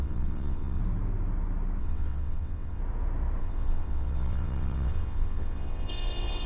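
Road traffic: cars driving past with a steady low rumble of engines and tyres, swelling as one passes. About a second before the end, a car horn starts sounding, long and steady.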